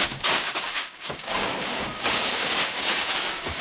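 Plastic bread bags crinkling and rustling as old bread is unwrapped by hand, in several bursts, loudest near the end.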